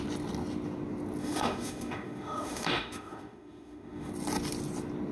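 Kitchen knife dicing red onion on a cutting board: a handful of separate, irregular chopping knocks, two louder ones about one and a half and two and a half seconds in.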